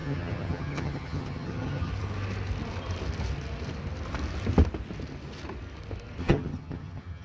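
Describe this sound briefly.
Plastic bag wrapping and cardboard rustling and crinkling as roof crossbars are handled in their box.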